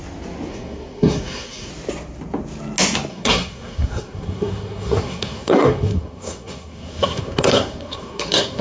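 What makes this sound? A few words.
hand tools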